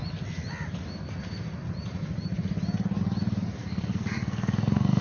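Wind buffeting the microphone: an uneven low rumble that swells over the last few seconds and drops off near the end.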